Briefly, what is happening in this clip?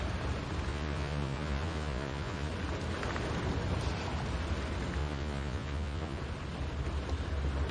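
Steady low rumble of a car's engine and tyres on a wet road, heard from inside the cabin, under an even hiss of rain on the windscreen.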